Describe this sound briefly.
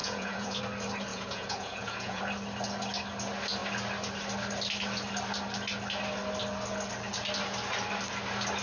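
Water running and splashing as a person bathes.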